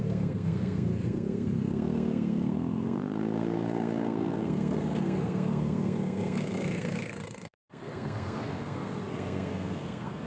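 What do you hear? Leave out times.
Honda Scoopy scooter's single-cylinder four-stroke engine running through an aftermarket racing exhaust.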